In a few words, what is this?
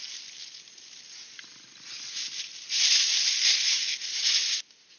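wood fire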